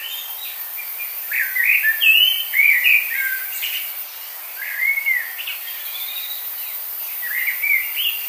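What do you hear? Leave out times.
Birds chirping and calling, many short rising and falling notes overlapping one another, over a steady high hiss.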